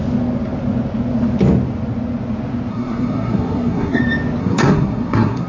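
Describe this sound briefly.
Metal locker doors being worked by their lever handles, opened and shut with sharp clanks.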